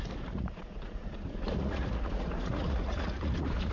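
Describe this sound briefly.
Wind rushing over the microphone while a mountain bike rattles and knocks over rough trail at speed.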